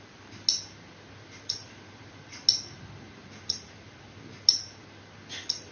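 5 V single-channel relay module clicking about once a second, six sharp clicks in all. Each click is the relay's contacts pulling in or dropping out as its coil is energized and de-energized in a one-second on/off loop, switching an LED.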